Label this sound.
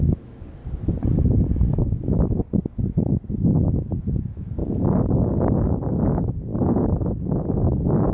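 wind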